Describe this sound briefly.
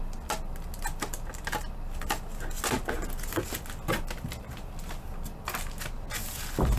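A cardboard case box being opened and handled by hand: tearing and rustling of cardboard, with scattered light clicks and knocks as the plastic graded card slabs inside are taken out and stacked.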